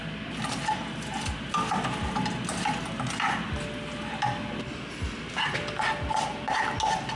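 A spatula stirring pasta and cut-up vegan chicken tenders in pesto around a saucepan, with irregular scrapes and knocks against the pan, some briefly ringing. Near the end the pasta is scraped out of the pan into a bowl.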